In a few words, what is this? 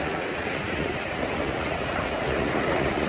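lake waves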